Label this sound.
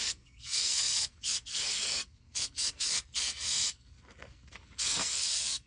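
aerosol spray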